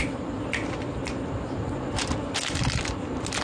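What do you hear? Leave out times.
Plastic candy wrapper crinkling and crackling in the hands.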